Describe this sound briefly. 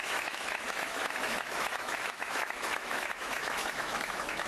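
A large audience of schoolchildren and adults clapping.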